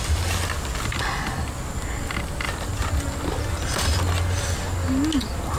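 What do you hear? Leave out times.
Cleaver cutting through grilled pork ribs.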